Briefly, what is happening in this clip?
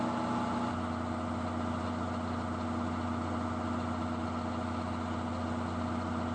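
Standing D51 steam locomotive under steam, giving a steady mechanical hum and hiss with several steady tones.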